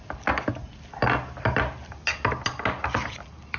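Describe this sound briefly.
A metal spoon clinking and scraping against a ceramic bowl, with the bowl knocking on the counter, as butter, parsley and garlic are mashed together.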